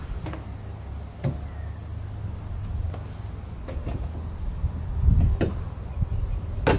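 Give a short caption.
Glass window panes being worked on and cleaned by hand: scattered knocks and clicks against the glass and frame over a low steady hum.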